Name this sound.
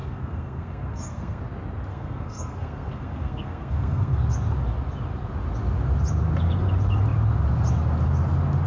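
birds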